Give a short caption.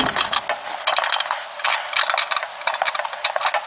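Ratcheting spanner clicking in quick, uneven runs while turning the top mounting nut of a worn front shock absorber.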